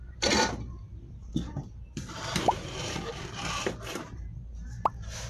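Hands moving circuit boards, wires and the speaker's amplifier chassis on a workbench: a short rustle, a click, then about two seconds of scraping and rubbing. There are two short rising squeaks, one in the middle and one near the end.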